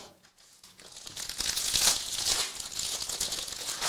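Plastic trading-card pack wrapper crinkling as it is torn open and handled, starting about a second in and loudest around the middle.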